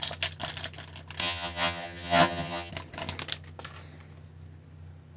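Foil wrapper of an Upper Deck hockey card pack being torn open and crinkled by hand: a quick run of crackles and rips that stops about four seconds in.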